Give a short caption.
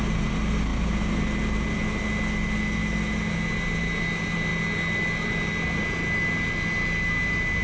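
Helicopter heard from inside the cabin as it lifts off and climbs.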